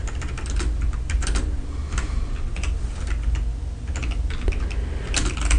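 Typing on a computer keyboard: faint, irregular keystrokes.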